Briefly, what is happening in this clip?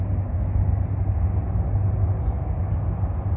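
Steady low outdoor rumble with no distinct events, the even background noise of an open-air site.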